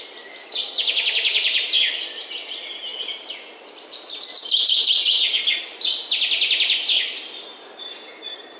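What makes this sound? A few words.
bird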